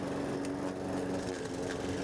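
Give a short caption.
Toro Personal Pace self-propelled lawnmower's small petrol engine running steadily.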